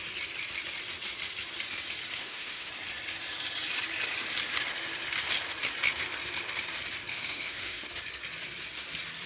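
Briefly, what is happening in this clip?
Battery-powered Plarail toy shinkansen trains running on plastic track: a small motor whirring under a fast, fine ticking rattle of wheels on the plastic rails.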